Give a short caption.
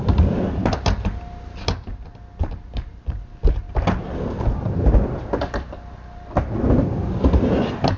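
Skateboard rolling back and forth on a miniramp: runs of wheel rumble that swell and fade with each pass, punctuated by sharp knocks as the board hits the ramp and coping.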